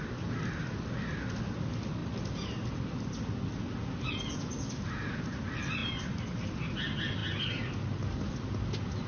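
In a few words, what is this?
bird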